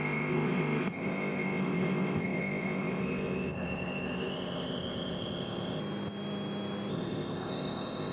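Single-engine piston airplane's engine and propeller running steadily, heard inside the cockpit. A thin high whine rides over the drone and slowly rises in pitch from about two and a half seconds in.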